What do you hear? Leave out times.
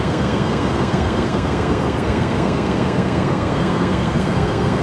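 PATH PA-5 subway train pulling out and running past on an underground platform. A steady, even running noise carries a low hum and several thin high-pitched tones held steady above it.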